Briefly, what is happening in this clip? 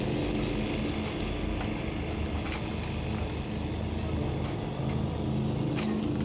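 A steady low hum like a distant motor running, with scattered light clicks and knocks of rope and deck hardware being handled on a sailboat's bow.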